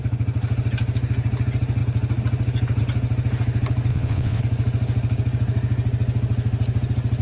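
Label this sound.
ATV engine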